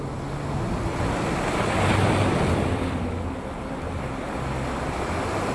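Ocean surf breaking and washing over a rocky seawall, one wave swelling to its loudest about one and a half seconds in and then draining back.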